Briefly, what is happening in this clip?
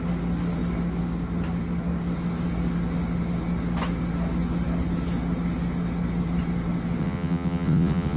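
A steady low mechanical hum.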